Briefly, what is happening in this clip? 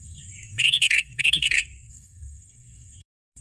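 A recording of sooty-headed bulbuls calling busily, used as a lure track to draw in wild bulbuls.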